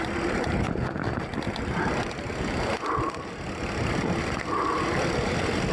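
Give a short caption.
Mountain bike rolling fast down a dirt singletrack: tyre noise on the trail with a constant rattle and clatter from the bike over roots and bumps, broken by sharp knocks.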